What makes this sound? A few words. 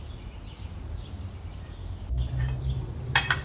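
bird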